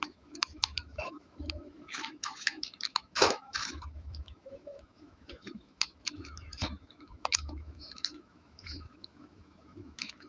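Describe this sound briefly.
Chalk sticks and clay lumps crunching as they are crumbled by hand and dropped into a glass bowl of wet clay.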